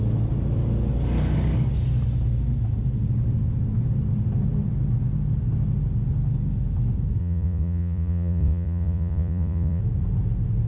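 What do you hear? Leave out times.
Twin-turbo Dodge Challenger Hellcat V8 heard from inside the cabin, droning steadily at cruise.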